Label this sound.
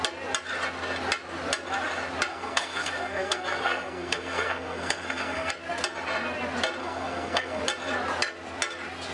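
spatula on griddle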